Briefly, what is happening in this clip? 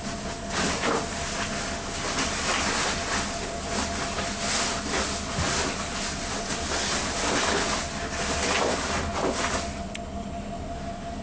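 Rustling and scuffling of towels and bedding as a cat pounces on and wrestles a toy mouse.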